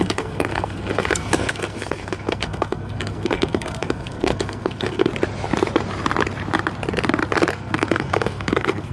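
Goats rustling and munching in dry straw bedding: irregular crackles and crunches, with a steady low hum underneath.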